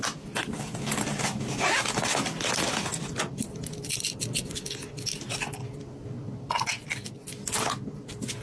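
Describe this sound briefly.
Hands handling toiletries and a plastic-lined travel makeup case: irregular clicks, taps and crinkling as items are picked up and set in place.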